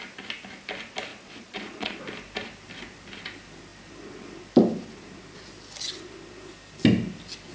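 Handling noise from a Velbon Pole Pod EX monopod: a quick run of small clicks and rustles as its grip end and wrist strap are worked, then two sharp knocks a couple of seconds apart, the second as the monopod is laid down on the table.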